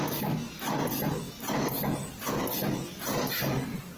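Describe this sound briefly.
Automatic XY-axis wire spot-welding machine running through a row of welds.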